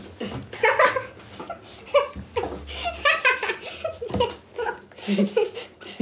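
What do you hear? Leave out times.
People laughing and giggling in a string of short bursts.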